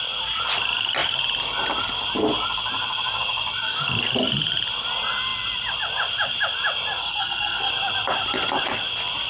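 Items being handled on a sale table, a metal battery clamp and plastic bags knocking and clattering: a sharp click about a second in, a heavier knock at about two and a half seconds, and a cluster of clicks near the end. Behind them a steady, high-pitched chorus of chirps and trills.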